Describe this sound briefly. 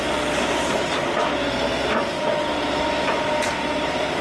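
Caterpillar M315 wheeled excavator working, its diesel engine running under load with a steady hydraulic whine while it loads a tipper truck. Occasional sharp clanks and knocks of the bucket and dropped rubble come through the engine sound.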